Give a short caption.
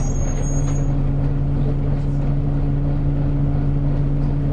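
Volvo B9TL double-decker bus's six-cylinder diesel engine idling steadily while the bus stands still, heard from inside the passenger saloon as a constant low hum.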